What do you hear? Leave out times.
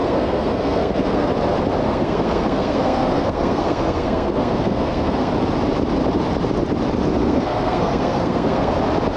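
Steady road noise of a moving car.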